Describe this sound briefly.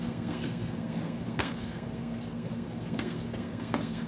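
Sparring in a boxing ring: a handful of irregular sharp hits and scuffs from gloved punches and footwork on the canvas, over a steady low machine hum.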